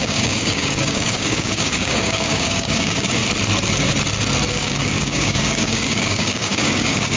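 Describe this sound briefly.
Stick-welding arc of an 8010G cellulose-coated electrode running a downhill pass on steel pipe: a steady, crackling hiss throughout, with a faint steady low hum underneath.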